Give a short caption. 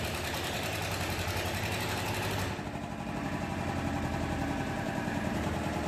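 Lister FR series diesel engine of a standby generator set running, freshly started after years sitting unused.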